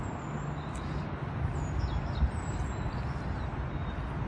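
Steady outdoor background rumble, with short high bird chirps several times over it.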